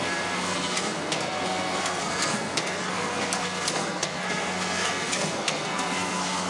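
Boleto mackerel gutting machine running: a steady mechanical clatter with frequent sharp clicks over a low hum as fish pass through it.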